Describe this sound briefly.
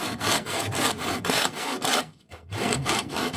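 Restored hand saw cutting through a green bamboo pole in quick back-and-forth strokes, with a few brief pauses.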